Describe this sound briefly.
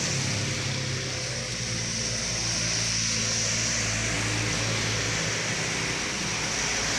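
Traffic passing on a wet road: tyres hissing on the wet asphalt under a steady engine noise.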